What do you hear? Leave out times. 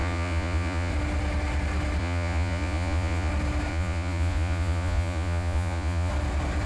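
Class 68 diesel-electric locomotive's Caterpillar V16 diesel engine running steadily at idle.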